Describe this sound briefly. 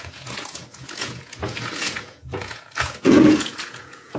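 Wooden rolling pin rolling and knocking on a countertop over dough, with parchment paper crinkling and rustling as it is handled and laid down. Irregular thumps come throughout.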